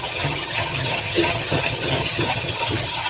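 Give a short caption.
Wire balloon whisk beating egg and oil in a stainless steel mixing bowl.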